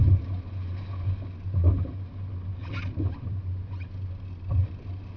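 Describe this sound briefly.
Water slapping against the hull of a small fishing boat, four irregular dull thumps over a steady low rumble.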